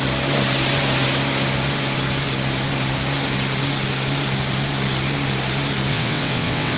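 High-pressure washer jet hissing steadily as it sprays a cultivator's metal frame, over a steady low hum.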